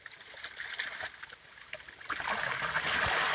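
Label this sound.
hippo splashing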